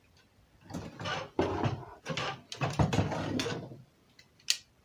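Fishing rods and spinning reels being handled, rattling and scraping against each other for a few seconds, then a single sharp click near the end.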